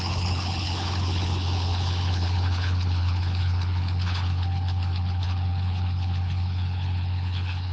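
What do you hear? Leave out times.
White 2-105 tractor's six-cylinder diesel running steadily under load as it pulls a hay rake.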